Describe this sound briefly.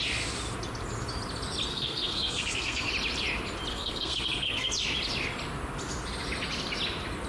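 Forest birdsong.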